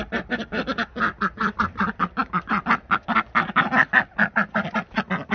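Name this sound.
duck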